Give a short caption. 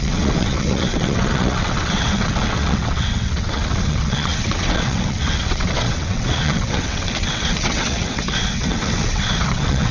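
Steady wind buffeting the microphone as a Yeti SB140LR mountain bike rolls fast down a dirt trail, with the tyres and bike rumbling over the ground underneath.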